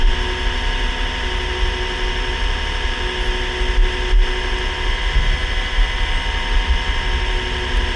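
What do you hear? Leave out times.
Heavy-duty rotator wrecker's engine and hydraulics running, a steady multi-toned whine over a fluctuating low rumble.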